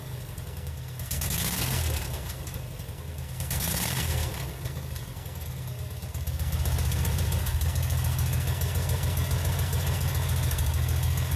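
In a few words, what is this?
motorcycle engine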